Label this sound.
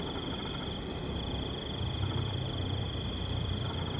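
cricket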